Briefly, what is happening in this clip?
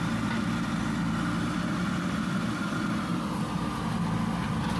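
JCB 3DX backhoe loader's diesel engine running steadily while the backhoe works.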